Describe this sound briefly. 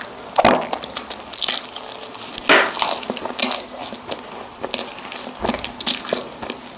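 Close-miked ASMR biting and chewing of soft packaged snack cakes, an irregular run of mouth clicks and bites with louder bites now and then.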